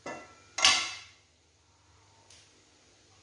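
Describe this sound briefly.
Stainless-steel pot lid clanking against the rim of a stockpot as it is lifted, tilted and set back.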